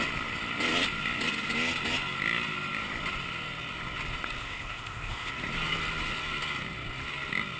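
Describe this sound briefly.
2011 KTM 300 two-stroke enduro motorcycle heard on board, the engine revving up and down as it is ridden over a rough, rocky trail. A few sharp knocks come from the bike over the rocks.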